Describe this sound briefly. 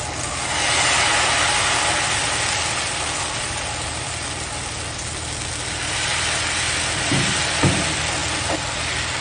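Beetroot dosa batter sizzling on a hot cast-iron tawa as it is poured and spread with a ladle.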